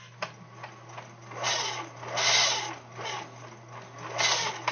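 Singer Merritt 4552 sewing machine running with its top cover off: a steady motor hum under the moving mechanism, which swells louder twice. A slight whine comes from the hand wheel gear, where a plastic gear meets metal and freshly added grease is still working in.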